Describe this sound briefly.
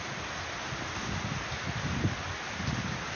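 Steady rain falling on trees and the ground, an even hiss throughout.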